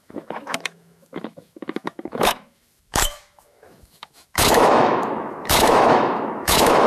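Panzer BP-12 semi-automatic 12-gauge bullpup shotgun: light metallic clicks of handling and two sharp clacks from the action, then four shots of birdshot about a second apart, each echoing and dying away, the gun cycling on its own after a feeding malfunction.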